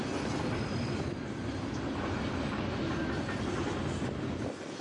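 Double-stack container freight train rolling past, with a steady rumble of wheels clattering over the rails. The deep rumble drops away about four seconds in and the sound begins to fade.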